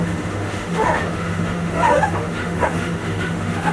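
Nursing white Swiss shepherd puppies, 13 days old, whimpering in short high squeaks, about four of them, over a steady low hum.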